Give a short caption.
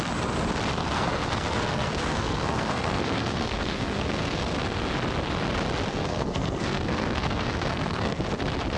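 Steady, loud wind noise buffeting the microphone on a Kawasaki Ninja ZX-10R at speed, with the bike's inline-four engine running faintly underneath.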